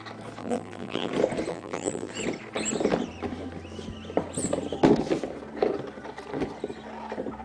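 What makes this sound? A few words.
squeaky toy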